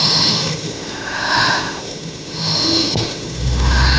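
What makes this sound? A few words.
snoring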